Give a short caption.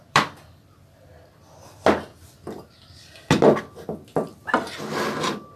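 Scattered sharp knocks and clatters of kitchen utensils.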